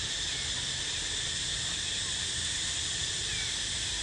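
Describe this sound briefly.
Steady, high-pitched drone of insects, unbroken throughout.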